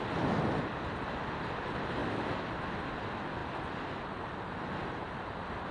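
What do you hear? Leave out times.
Wind rushing over the microphone and a small motorcycle's engine running steadily while riding.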